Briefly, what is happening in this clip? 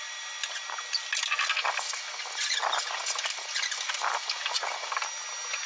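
Fast, high-pitched clatter of flat-pack cabinet assembly: rapid clicks, knocks and squeaks of panels, hardware and hand tools, the sound sped up along with the footage.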